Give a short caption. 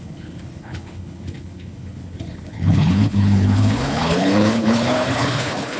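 Off-road 4x4's engine idling.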